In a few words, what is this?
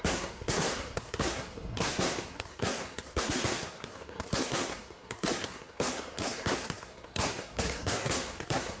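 fireworks battery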